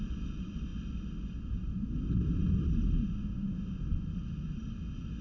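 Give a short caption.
Steady low rumbling noise of a thunderstorm on the nest-box microphone.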